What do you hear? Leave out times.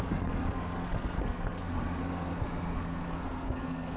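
Road noise inside a moving car's cabin: a steady low drone of engine and tyres, with scattered light clicks and knocks at irregular times.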